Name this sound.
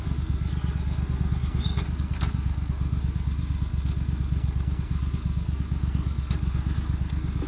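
ATV engine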